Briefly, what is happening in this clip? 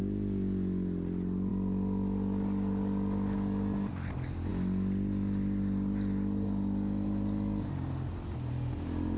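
CF Moto 450L ATV's single-cylinder four-stroke engine running while riding.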